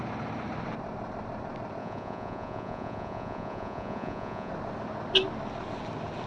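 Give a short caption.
Steady background noise of vehicle engines idling by the roadside.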